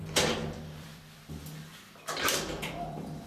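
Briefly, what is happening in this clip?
Graham Brothers traction elevator car coming to a stop: the drive's steady hum fades out in steps.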